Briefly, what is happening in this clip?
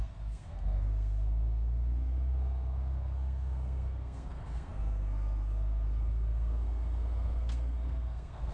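MAN TGX 470 truck heard from inside the cab.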